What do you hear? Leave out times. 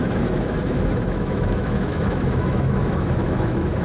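Automatic car wash heard from inside the car's cabin: spinning cloth brushes sweeping over the windows and body with water spraying, a steady muffled rumble.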